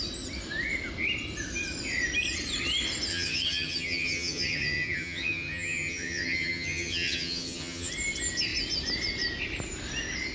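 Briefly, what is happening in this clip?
Several songbirds singing outdoors, with many overlapping chirps and trills.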